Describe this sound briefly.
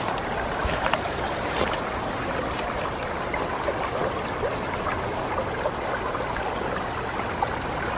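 Creek water running steadily.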